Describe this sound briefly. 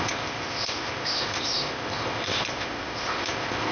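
Bonsai pruning scissors snipping shoots on an elm bonsai: a dozen or so short, sharp clicks at irregular intervals, with rustling of the small-leaved foliage. Birds chirp faintly in the background.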